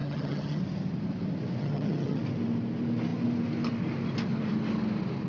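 Tracked armoured vehicle's engine running steadily, with a few light clicks.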